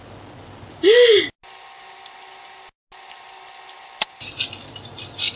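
A woman makes a short wordless voiced sound about a second in. About four seconds in there is a sharp click, followed by crinkling and small clicks as scissors and plastic packaging are handled.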